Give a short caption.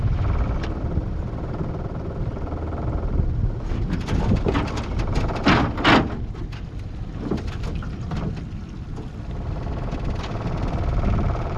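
Cast net being thrown and hauled back by hand into an aluminium dinghy.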